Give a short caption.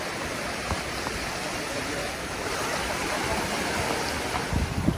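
Shallow, partly frozen river running over rocks between shelves of ice: a steady rush of water.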